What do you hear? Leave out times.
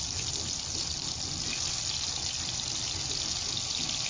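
Spiced eggplant slices frying in hot oil in a pan: a steady, even sizzle.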